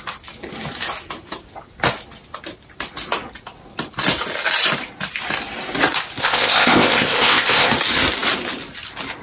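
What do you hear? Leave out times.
Plastic wrapping crinkling and rustling on and off while a new water-softening filter cartridge is handled, with small clicks and knocks.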